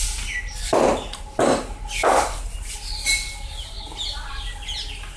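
Hands rubbing foam shampoo into a Lhasa Apso's long coat: three or four short swishing rubs in the first two and a half seconds, followed by quieter rubbing, with the sound dropping out briefly near the end.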